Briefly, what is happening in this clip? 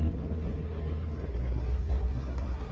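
A low, steady engine hum.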